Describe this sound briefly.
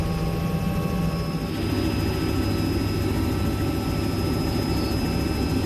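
Robinson R66 helicopter's Rolls-Royce RR300 turbine and rotors running steadily in flight, heard from inside the cockpit.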